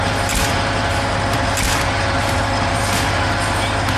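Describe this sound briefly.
Steady low engine rumble, like a heavy vehicle idling.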